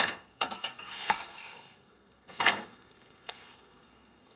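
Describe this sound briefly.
A pancake sizzling in a stainless steel frying pan while a metal spatula scrapes and clanks against the pan, sliding under the pancake.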